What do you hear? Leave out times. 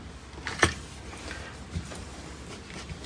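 Scattered small clicks and taps of hands handling electrical wires and a plastic junction box with its terminal block.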